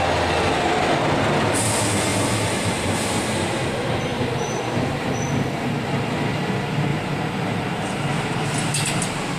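A train's steady rumble, slowly fading, with a brief click near the end.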